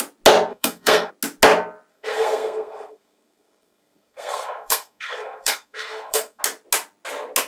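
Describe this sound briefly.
Small neodymium magnetic balls snapping together by hand, a quick run of sharp clicks, with softer rattling as rows of balls shift and slide between them.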